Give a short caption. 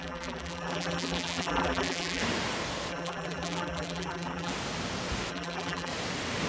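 Steady rushing noise of wind and ocean surf, with gusts buffeting the microphone.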